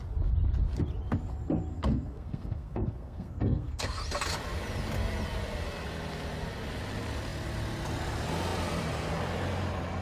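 Car doors opening and shutting, with a few sharp knocks and a louder slam about four seconds in. The Chevrolet Cruze's engine then runs steadily as the car pulls away and passes close by, growing a little louder near the end.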